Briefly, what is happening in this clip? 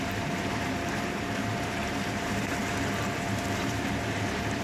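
Langoustines, prawns and mussels sizzling in an oiled frying pan, with a few light taps of a wooden spatula, over a steady hum with a constant tone.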